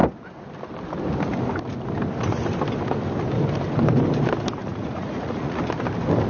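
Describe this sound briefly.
Heavy rain falling in a thunderstorm.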